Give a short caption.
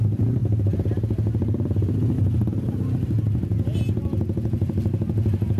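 A small engine running steadily at close range, its loud low hum pulsing evenly.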